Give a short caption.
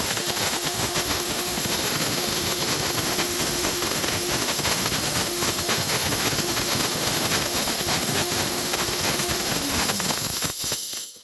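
Personal bullet-style blender running with a credit card inside, its blades chopping and rattling the hard plastic fragments around the cup in liquid.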